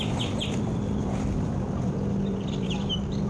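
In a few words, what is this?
bird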